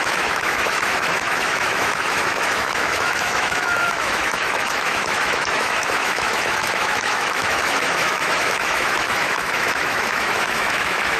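Audience applauding: dense, steady clapping from a large crowd.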